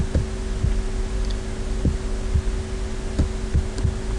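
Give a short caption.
A dozen or so soft, irregularly spaced thuds of a computer mouse being clicked and dragged, picked up by a desk microphone, over a steady low electrical hum.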